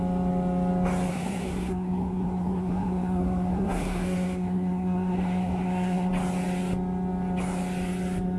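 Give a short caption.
A carpet-cleaning truckmount's vacuum drones steadily through an upholstery extraction tool, drawing a pitched hum.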